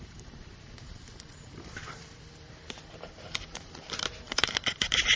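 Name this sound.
fire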